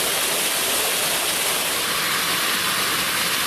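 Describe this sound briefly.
The partly frozen Covel waterfall (Cascata Rio Vioz) rushing steadily, its water still falling beneath a curtain of ice and icicles.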